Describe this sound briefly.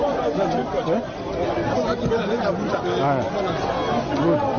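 Several people talking over one another: overlapping conversational chatter with no single voice standing out.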